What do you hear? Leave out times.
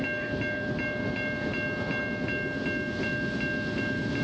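Railroad grade-crossing warning bell ringing steadily as the crossing activates.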